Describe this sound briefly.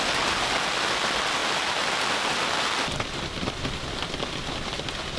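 Heavy rain falling steadily as an even hiss.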